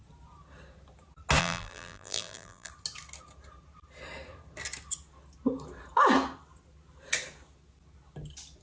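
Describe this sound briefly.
Eggs being cracked and separated over a glass bowl.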